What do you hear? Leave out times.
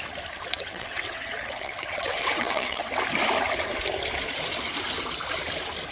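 Water splashing and trickling at the side of a wooden boat as a diver surfaces and hauls himself up over the gunwale, water streaming off his body.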